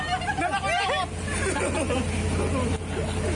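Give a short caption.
A boat's engine running steadily with a low hum, along with wind and water noise.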